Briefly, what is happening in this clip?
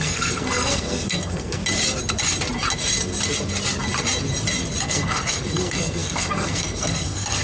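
Two steel spatulas scraping and clicking on a flat steel teppanyaki griddle while a small pile of finely chopped food sizzles in oil and is tossed until golden. There is a steady sizzle with frequent short metal taps and scrapes throughout.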